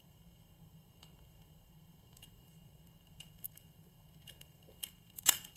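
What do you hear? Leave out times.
Sparse small clicks and taps from the parts of a Dragonzord toy robot being opened and moved by hand.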